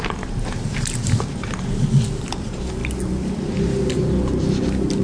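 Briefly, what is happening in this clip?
Close-miked crunching and chewing of crisp food.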